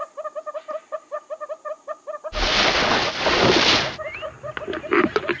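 A bird calls a fast, even series of short notes, about five a second, until about two seconds in. Then a leopard feeds on an impala carcass: a second and a half of loud, rough tearing and rustling, followed by a few sharp cracks.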